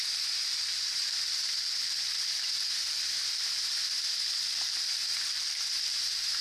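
Diced beef steak sizzling steadily in hot oil in a cast-iron skillet.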